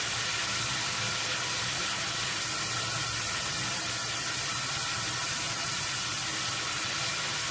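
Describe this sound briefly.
Polypropylene baler-twine extrusion line running: a steady, even hiss with a hum of several steady tones from its motors and rollers underneath.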